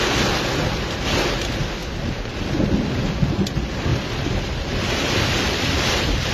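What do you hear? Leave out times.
Tornado-driven wind and torrential rain pounding a car, heard from inside the cabin.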